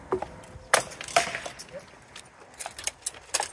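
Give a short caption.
Armoured sword sparring: clanks and knocks of blades striking shields and armour, with the plates rattling as the fighters move.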